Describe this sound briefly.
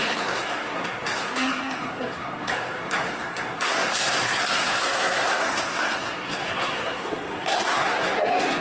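Indistinct voices, too unclear to make out words, with scattered light knocks and movement noise.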